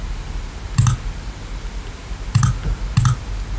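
Three faint computer mouse clicks, about half a second in and twice near the end, against near silence.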